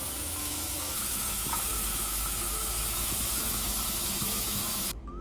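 Kitchen tap running hard into a stainless-steel bowl of cherries and strawberries in a steel sink: a steady splashing hiss that stops abruptly about five seconds in.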